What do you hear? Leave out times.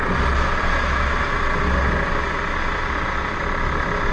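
Kundo KRD 70 moped's two-stroke 70cc engine, fitted with a Stage6 kit, Mikuni carburettor and a new exhaust, running at speed under way, with wind buffeting the helmet-mounted microphone.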